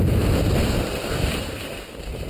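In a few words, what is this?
wind, skis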